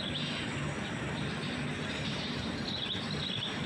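Outdoor ambience with short high bird chirps, a quick run of them at the start and another about three seconds in, over a steady background hiss.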